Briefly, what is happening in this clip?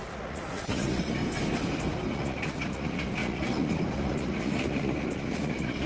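Interior of a PATH subway car.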